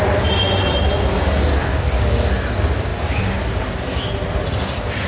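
An insect chirping faintly in the background, short high-pitched chirps repeating evenly about twice a second, over a steady low rumble.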